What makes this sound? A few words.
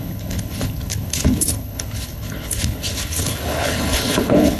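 pet feeder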